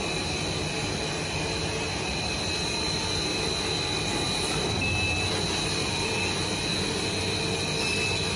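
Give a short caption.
Stretch film machine running, with its winder turning rolls of film: a steady mechanical drone with high, steady whines over it. A couple of knocks come in the latter part.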